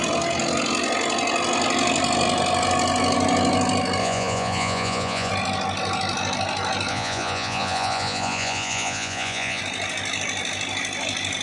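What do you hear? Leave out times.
Old Belarus tractor diesel engine running at a steady speed with a fast, even knocking beat, belt-driving a flour mill.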